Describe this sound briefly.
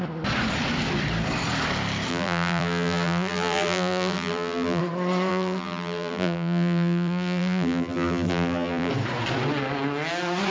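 Rally car engines, among them a Škoda Fabia R5, revving hard as the cars pass at speed, the pitch climbing through each gear and dropping at every shift. The sound cuts abruptly from one car to the next several times.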